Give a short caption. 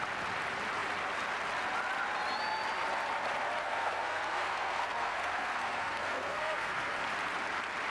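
A large audience applauding steadily for the singers at a curtain call, with scattered shouts from the crowd.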